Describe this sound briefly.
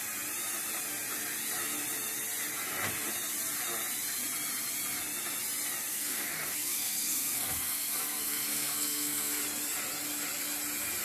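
Handheld electric rotary tool running steadily at high speed, its bit grinding and carving the dry deadwood of a bonsai trunk.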